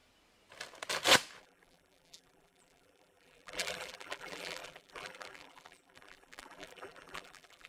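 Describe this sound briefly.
A rice bran feed sack being ripped open and handled.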